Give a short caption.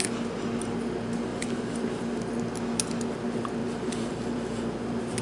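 Fingers straightening the untwisted copper wire pairs of a Cat5e cable: faint scattered ticks and rustles over a steady low hum.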